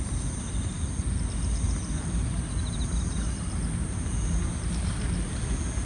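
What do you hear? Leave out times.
Insects chirping in short repeated trills, faint and high, over a steady low rumble of outdoor background noise.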